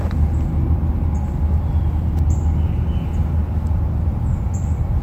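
Outdoor background: a steady low rumble with a few short, high bird chirps scattered through.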